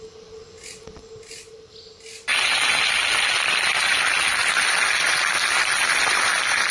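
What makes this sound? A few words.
frying food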